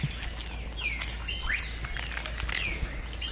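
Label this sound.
birdsong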